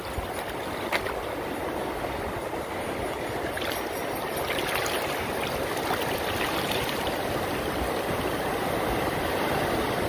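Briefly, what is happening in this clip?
Ocean surf washing in over sand at the water's edge, a steady noise of breaking waves and foam.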